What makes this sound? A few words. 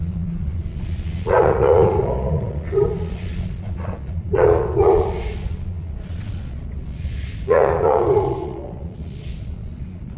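dog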